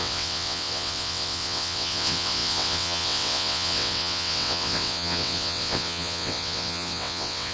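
Aloo kachoris deep-frying in a kadai of oil: a steady sizzle with scattered small pops and crackles. The oil has got a little hotter than intended.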